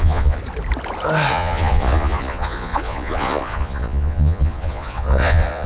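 Wind buffeting the microphone in a low rumble, over water slapping and sloshing around a plastic kayak as it is paddled, with two louder paddle splashes about one and a half seconds in and again near the end.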